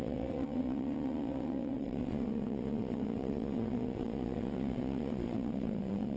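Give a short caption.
Honda S2000's four-cylinder VTEC engine, with an aftermarket exhaust, heard from inside the cabin under hard acceleration on track.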